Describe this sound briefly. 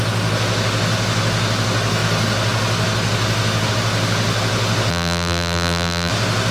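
Steady electrical hum with a fan-like drone from the welding setup.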